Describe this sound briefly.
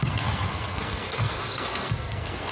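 Badminton rally: sharp cracks of rackets striking the shuttlecock.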